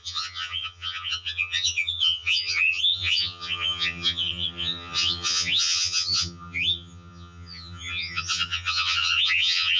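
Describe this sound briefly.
Pied fantail (sikatan kipas) calling in bouts of rapid chattering chips mixed with squeaky, sliding whistled notes.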